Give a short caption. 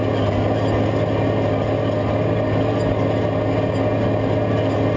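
Case IH 5230 tractor's six-cylinder diesel engine running steadily under load while pulling a field cultivator through the soil.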